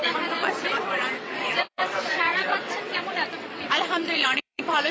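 A woman talking over the chatter of a busy crowd. The sound cuts out completely twice, briefly, about one and a half seconds in and near the end.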